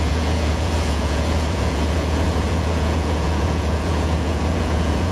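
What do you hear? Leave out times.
Log band sawmill running with a steady low hum and no change in level.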